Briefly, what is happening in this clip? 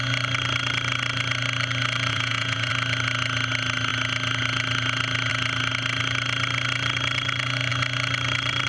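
Radio-controlled model helicopter's motor and rotor heard from on board in flight: a steady low hum with a high whine over it, holding nearly the same pitch throughout.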